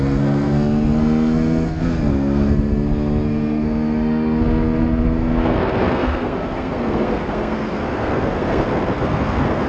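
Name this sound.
motorcycle engine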